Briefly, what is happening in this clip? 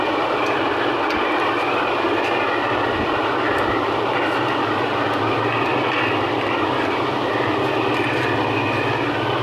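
Steady mechanical background drone, with a few faint clicks of plastic toner-cartridge parts being handled.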